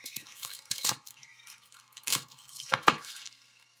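Hands handling a cardboard trading-card box on a table: crackling and a few sharp knocks, the loudest about three seconds in, then it goes quiet.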